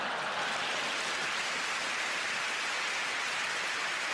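A large theatre audience applauding steadily.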